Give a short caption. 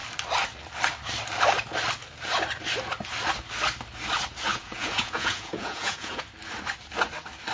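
Paper and plastic wrapping rustling and crinkling as a rolled diamond painting canvas is unwrapped by hand.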